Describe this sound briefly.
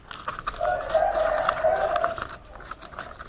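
A spoon stirring and scraping a thin, wet flour-and-spice batter in a plate.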